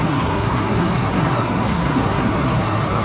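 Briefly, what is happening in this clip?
John Deere 9430T's 13.5-litre PowerTech six-cylinder diesel idling steadily on a test run after its variable-speed fan drive has been rebuilt.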